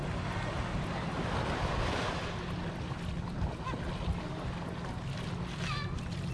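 Small waves washing onto a sandy beach, with wind buffeting the microphone.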